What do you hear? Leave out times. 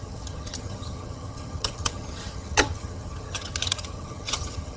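Scattered crinkles and sharp clicks of a foil Pokémon trading-card booster pack being opened and its cards handled, a dozen or so separate rustles and snaps. A low steady hum runs underneath.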